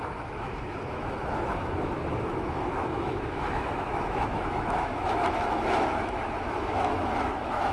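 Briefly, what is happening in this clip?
Jet noise from a US Navy Blue Angels F/A-18 Hornet's twin turbofan engines as it flies past in a display.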